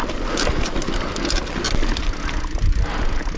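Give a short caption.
Mountain bike rolling over rough dirt and grass.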